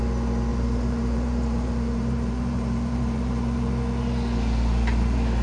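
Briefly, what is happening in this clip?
Kobelco crawler excavator's diesel engine running steadily, growing louder at times as the hydraulics work the boom, arm and bucket and swing the upper structure.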